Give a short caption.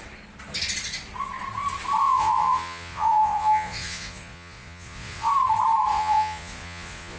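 Caged zebra doves of the black cemani strain cooing in short repeated phrases, several birds answering one another.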